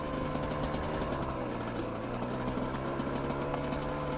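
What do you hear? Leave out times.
GPX Moto TSE250R single-cylinder four-stroke dual-sport engine under way, its exhaust fitted with a FISCH spark arrestor insert. The revs rise and fall repeatedly as the bike is ridden over rough ground.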